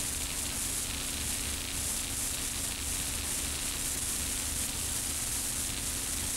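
Steady hiss with a faint low hum underneath, the background noise of an old videotape recording; nothing else happens.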